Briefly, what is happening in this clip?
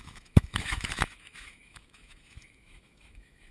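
Running footsteps on loose volcanic scree and gravel: a quick patter of crunching footfalls.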